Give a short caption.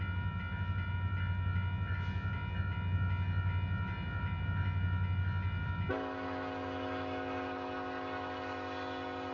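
Union Pacific freight locomotive's air horn blowing two long blasts, its whistle signal for the grade crossing.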